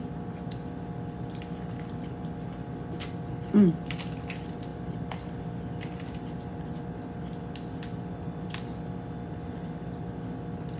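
Boiled crawfish shells being cracked and peeled by hand: scattered small clicks and snaps with wet squishing. A short vocal sound about four seconds in is the loudest thing, over a steady faint hum.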